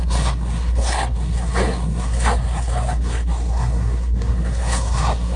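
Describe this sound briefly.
Fingers and nails scratching and rubbing over a shiny fabric zippered pouch, in a string of quick, irregular swishing strokes over a steady low hum.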